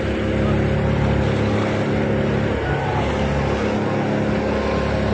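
A fire engine's motor running steadily to drive its water pump, a constant drone with a rushing hiss of hose spray and fire beneath it; the drone's tone shifts slightly about two and a half seconds in.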